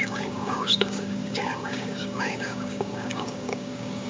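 A person whispering softly, with a few faint clicks: one about a second in and several more in the last second.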